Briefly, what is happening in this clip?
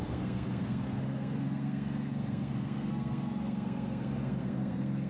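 Many race car engines running together on the grid: a dense, steady idle of several engines at once, with single engines revving up and dropping back now and then.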